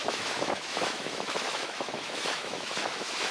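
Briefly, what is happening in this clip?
Wind buffeting the microphone in irregular gusts, over the rush of water along the hull of a Lancer 25 sailboat under sail in an 8–10 knot breeze.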